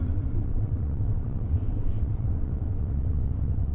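Steady low rumble of engine and tyre noise inside the cabin of a moving car, with a brief hiss about two seconds in.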